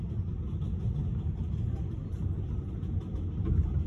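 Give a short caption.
Steady low rumble of a New York City subway 7 Express train running along the elevated track, heard from inside the car.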